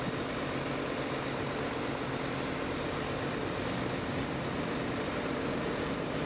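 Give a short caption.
Heavy diesel engines of an asphalt paver and the tipper truck feeding it, running steadily during asphalt paving.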